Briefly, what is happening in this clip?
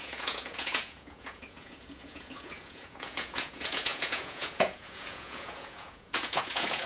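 Crinkling and rustling of MRE packaging, a plastic ration-heater bag and cardboard meal sleeve being handled and folded, in three spells of crackling with short quieter gaps between.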